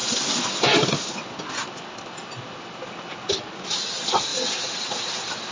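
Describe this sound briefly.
A few sharp taps of a plate and utensil on a tabletop.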